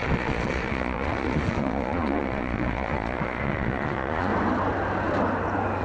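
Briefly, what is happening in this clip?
Jet engines of large four- and twin-engined aircraft passing low and landing, heard across several clips cut one after another.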